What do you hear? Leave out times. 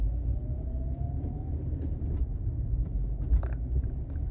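Car driving through city streets: a steady low rumble of engine and road noise.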